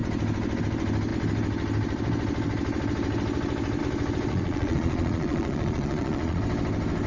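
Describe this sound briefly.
Diesel engine driving a twin-cylinder air compressor pump, running steadily.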